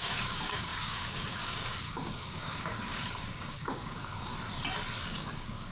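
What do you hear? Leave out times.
Chicken pieces sizzling as they fry in oil and masala in an aluminium pot, stirred with a wooden spoon, with occasional light knocks of the spoon against the pot.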